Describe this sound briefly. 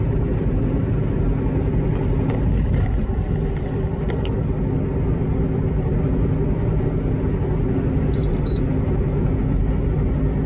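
Truck engine and tyres running steadily at highway speed, a continuous low drone heard from inside the cab.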